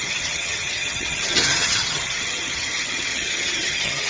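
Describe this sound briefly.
Tap water running into a copper pipe of a Buderus boiler heat exchanger and through it into a sink, a steady splashing hiss, as the exchanger is rinsed out after its hydrochloric-acid cleaning.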